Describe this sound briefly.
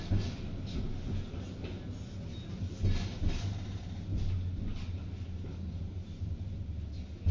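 Konstal 805Na high-floor tram running, heard from inside the car: a steady low drone of the running gear with frequent irregular knocks and rattles from the wheels and car body.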